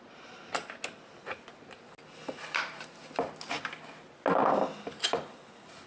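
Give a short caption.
Metal clicks and clinks of an adjustable wrench working the nuts on an old electric drill's gear-end plate.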